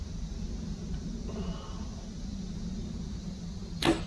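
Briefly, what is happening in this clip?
A compound bow shot from a treestand: a sharp snap as the string is released.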